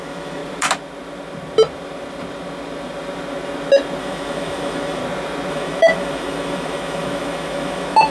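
Four short beeps from an old PC's internal speaker, about two seconds apart and each a little higher in pitch than the last, marking the counting numbers of an audio/video sync timer test. Two sharp clicks come about half a second in and again near the end.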